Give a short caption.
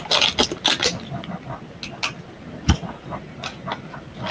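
Wrapper of an Upper Deck Ultimate hockey card pack crinkling and tearing as it is pulled open by hand.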